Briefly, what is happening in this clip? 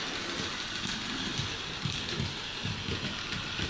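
H0-scale model train running on its track: an electric locomotive pushing a freight wagon loaded with steel nuts, a steady whirring rumble of motor and wheels with small irregular clicks. The wagon's new wheelsets are being run in under extra weight because they do not yet spin freely.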